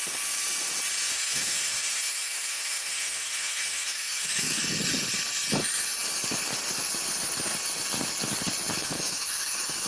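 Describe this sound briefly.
Handheld angle grinder grinding the steel of a pair of forged blacksmith's tongs: a steady, loud hissing grind over a high motor whine.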